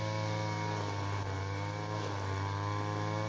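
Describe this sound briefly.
Handheld gasoline brush cutter (grass cutter) running at high speed while cutting thick, tall grass. Its engine note rises and falls as the load changes.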